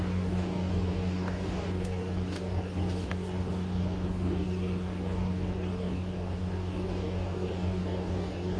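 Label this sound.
hum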